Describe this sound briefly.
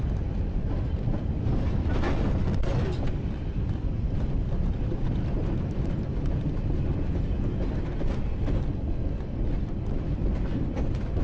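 Railroad passenger car rolling along the track, giving a steady low rumble with wheel-and-rail clatter and a few louder knocks.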